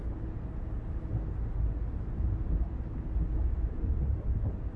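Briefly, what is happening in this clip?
A car driving steadily on the road: a continuous low rumble of tyre and road noise with a faint engine drone underneath.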